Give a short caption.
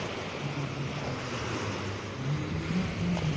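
Small waves breaking and washing up on a beach, with wind on the microphone. A low, wavering hum comes and goes underneath.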